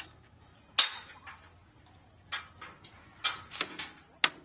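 Sharp metallic clanks and clinks of hand tools and parts knocking against the steel truck chassis and its jack, about eight irregular strikes, a couple with a brief ring, over a faint low hum.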